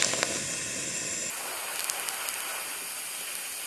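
TIG welding arc on mild steel from a 200-amp AC/DC inverter TIG welder, a steady hiss that drops a little in level and changes tone about one and a half seconds in.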